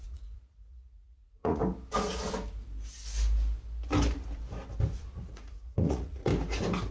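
Handling sounds on a desk: rubbing and sliding of objects, with several sharp knocks.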